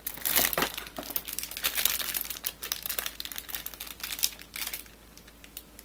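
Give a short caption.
Plastic candy packaging and cellophane gift wrapping crinkling and rustling as they are handled.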